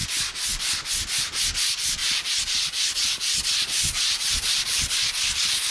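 Hand block sanding of a primed car fender with 80-grit sandpaper on a small sanding block: brisk back-and-forth scraping strokes, about five a second. The paper is taking off the guide coat and the high spots of the primer to flatten the panel.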